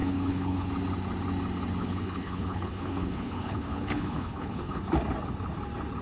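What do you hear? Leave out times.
Diesel engine of heavy earthmoving machinery running steadily at an even pitch, with a few sharp knocks.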